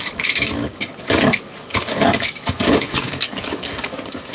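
A crumpled cardboard shipping box being handled and shifted on a table: a run of short scraping and knocking cardboard noises, loudest in the first three seconds, then quieter handling.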